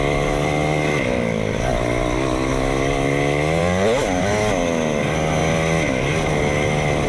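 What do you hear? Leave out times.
2018 KTM 500EXC-F dirt bike's single-cylinder four-stroke engine running under load, its revs rising and falling again and again with the throttle. A few times the revs dip sharply and climb straight back.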